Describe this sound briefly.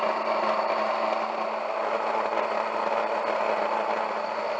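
Mockmill 200 electric stone grain mill running steadily, grinding wheat berries into flour: an even grinding whir over a constant hum.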